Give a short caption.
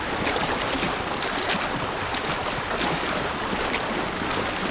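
Zebras' hooves splashing and sloshing through shallow water, a steady churning of water with many small splashes.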